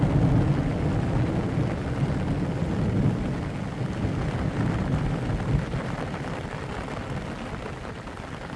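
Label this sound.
rain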